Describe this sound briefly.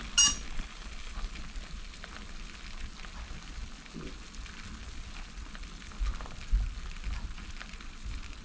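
Hot fat and juices sizzling in an air fryer basket under a freshly roasted whole chicken, a faint steady crackling hiss.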